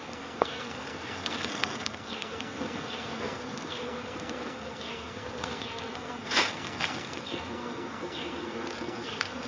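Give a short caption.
Insects buzzing steadily.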